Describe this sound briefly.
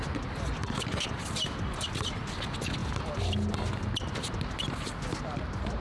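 Basketball being dribbled on an outdoor hard court, bouncing at irregular intervals, with players' voices from the game around it.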